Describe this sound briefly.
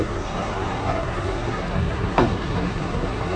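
Schlieren electric traction lift car travelling between floors: a steady low hum and rumble from the car and its drive machine.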